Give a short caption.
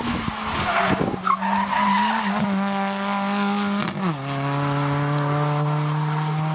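Hyundai i20 rally car's engine pulling hard, its note slowly climbing.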